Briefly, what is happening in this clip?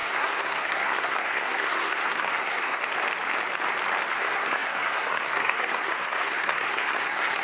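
Audience applauding steadily, a dense, even clapping.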